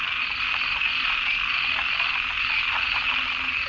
Frogs chirping, Ecological pool, Various frogs chirping, Goose calls